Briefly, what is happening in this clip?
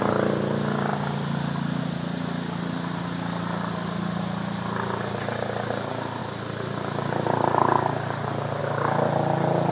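Helicopter droning overhead.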